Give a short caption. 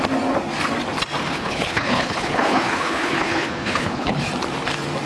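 Playing cards handled fast on a table: many quick clicks and rustles of card decks being counted, squared and tapped down, over a steady noisy din.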